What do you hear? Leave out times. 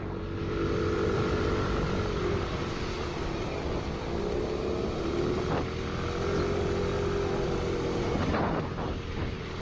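Motorcycle engine running while being ridden, its pitch rising and falling again and again as the throttle opens and eases.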